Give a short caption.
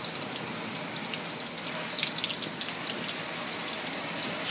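Water spraying steadily from a garden hose onto a metal gas grill, hissing and splashing as it runs off onto the concrete.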